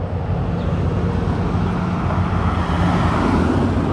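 Supercharged LS V8 of a 1940 Ford rat rod pickup idling steadily, a low, even drone.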